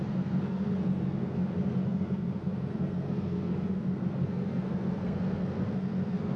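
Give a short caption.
A Voith tug's engines running steadily under way: a constant low hum with an even hiss of noise over it.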